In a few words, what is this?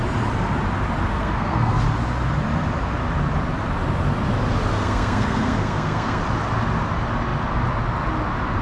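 traffic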